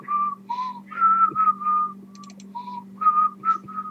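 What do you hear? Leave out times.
A person whistling a wandering tune in short notes, about a dozen or more rising and falling between two or three pitches, over a faint steady electrical hum.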